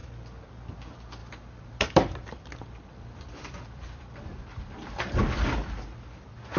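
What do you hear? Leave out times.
Large log rounds being shifted on a trailer floor.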